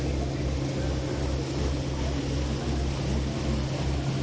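A river launch's engine running steadily under way: a low drone that throbs about twice a second, over a steady rush of water and wind.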